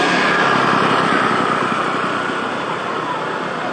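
Steady outdoor background noise with no distinct events, easing slightly toward the end.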